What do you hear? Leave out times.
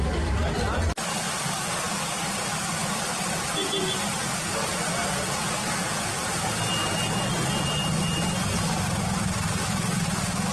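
Street traffic with vehicle horns tooting briefly several times.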